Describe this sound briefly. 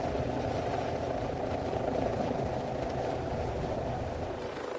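Medical rescue helicopter flying low overhead, its rotor and turbine loud and close.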